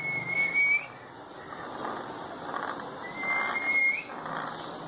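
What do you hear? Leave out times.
African grey parrot whistling.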